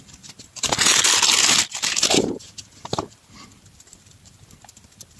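A clear plastic bag crinkling in the hands for about two seconds, fading out, followed by a couple of faint clicks.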